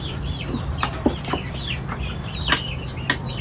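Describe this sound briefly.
Chickens clucking and peeping.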